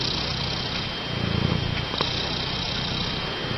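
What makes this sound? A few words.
cat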